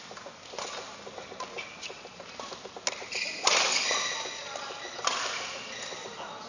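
Badminton rally: rackets striking the shuttlecock with sharp cracks that echo in the hall, the two loudest about halfway through and a second and a half later. Shoes squeak and patter on the court between the hits.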